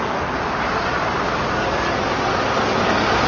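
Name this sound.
bus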